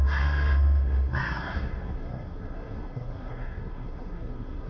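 A crow cawing twice, two calls about a second apart. A low rumble underneath dies away about two seconds in.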